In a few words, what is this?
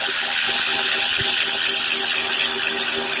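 electric ratchet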